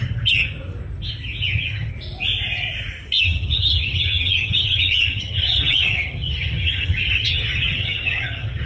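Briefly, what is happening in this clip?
Caged red-whiskered bulbul singing and chattering almost without pause.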